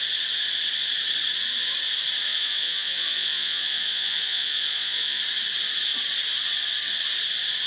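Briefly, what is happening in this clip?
Steady chorus of insects, a constant high-pitched drone that never pauses.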